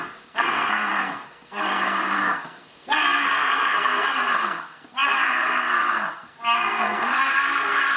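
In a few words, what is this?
monster roar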